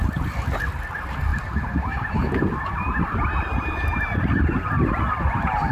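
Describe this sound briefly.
Emergency vehicle siren wailing, its pitch sliding slowly up and down and echoing.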